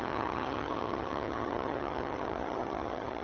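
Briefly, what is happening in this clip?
A snowplow truck approaching and passing with its plow blade down, its engine and the rush and scrape of the blade pushing snow along the road.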